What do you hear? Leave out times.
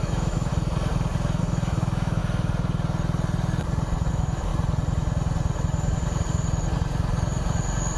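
Motorcycle engine running steadily at cruising speed, ridden along a road.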